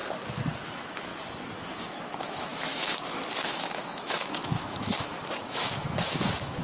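Footsteps through dry grass, faint at first, then steady at about two steps a second from around two and a half seconds in.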